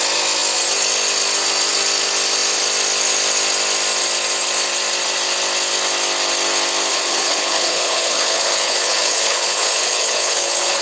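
Mollar CIDR12150U 12-volt cordless impact driver hammering a long 8 cm wood screw into softwood without a pilot hole. It is a steady, very noisy hammering rattle that cuts off suddenly near the end.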